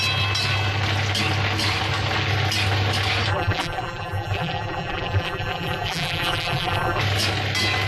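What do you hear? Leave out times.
Hot oil sizzling steadily in a steel wok as a tempering for a bean curry is fried, with a metal spatula scraping and clinking against the pan now and then.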